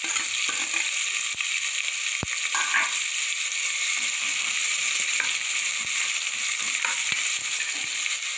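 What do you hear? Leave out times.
Chopped onions sizzling in hot oil in a pressure cooker pot, sautéing until soft, while a metal spoon stirs them with scattered clicks and scrapes against the pot.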